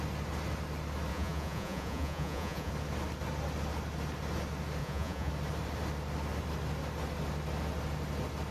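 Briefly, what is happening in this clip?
Log band sawmill running.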